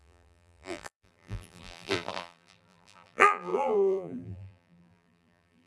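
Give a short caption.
Huskies vocalizing at each other in their howl-like 'talking' way.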